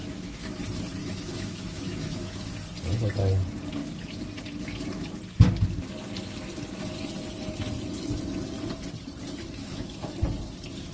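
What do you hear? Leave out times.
Kitchen tap running into a stainless-steel sink as potatoes and sweet potatoes are scrubbed clean under the stream, the water splashing over them and the hands. A few sharp knocks.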